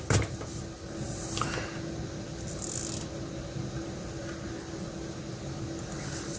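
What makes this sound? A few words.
hand tools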